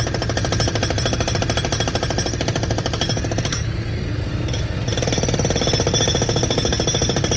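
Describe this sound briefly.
Pneumatic jackhammer running off an air compressor, breaking up asphalt.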